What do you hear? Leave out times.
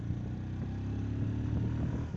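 A motor vehicle's engine running, its pitch rising slowly as it picks up speed.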